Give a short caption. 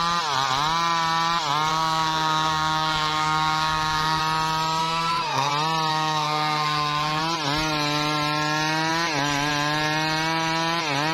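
Two-stroke gasoline chainsaw at full throttle, ripping lengthwise through a large teak log.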